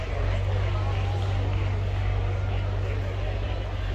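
A steady low engine hum, with people talking in the background.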